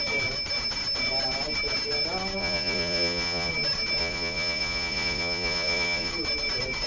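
Puja hand bell rung rapidly and without pause during aarti, a steady high ringing, with a voice chanting beneath it.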